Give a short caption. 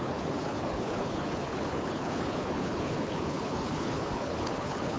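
Rushing water of a rocky mountain trout stream, a steady close rush of riffles and whitewater pouring over stones.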